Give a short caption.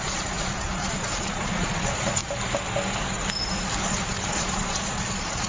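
Beaten egg sizzling steadily in hot oil in a nonstick wok as a silicone spatula breaks it up and stirs it, with a few faint light clicks.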